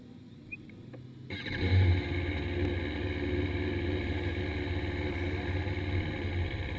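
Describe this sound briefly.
Sport motorcycle engine under way, heard from a camera mounted on the bike.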